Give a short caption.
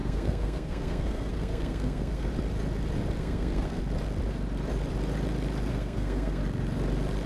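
Off-road go-kart buggy's small engine running steadily.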